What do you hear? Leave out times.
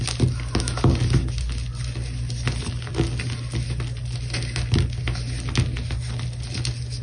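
Chunks of Comet cleanser powder crumbled and crushed by hand in a tub, crumbs and powder trickling back onto the heap. Soft, continual crumbling with scattered louder crunches.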